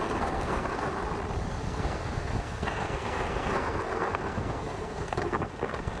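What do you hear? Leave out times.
Skateboard wheels rolling on asphalt, picked up close to the board.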